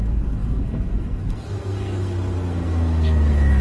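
Car engine running with a steady low hum; from about halfway through its pitch falls steadily as the car slows down.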